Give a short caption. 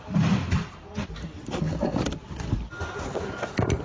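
White plastic pipe fittings handled and set down on a wooden table: an irregular run of knocks and clatters.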